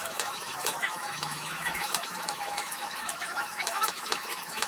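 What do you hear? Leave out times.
Kitchen knife chopping on a plastic cutting board: irregular sharp taps, some in quick runs and others with short pauses between.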